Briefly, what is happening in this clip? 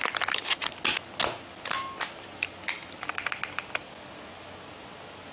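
AULA M75 mechanical keyboard being typed on.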